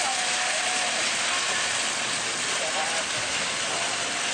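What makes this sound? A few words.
shopping carts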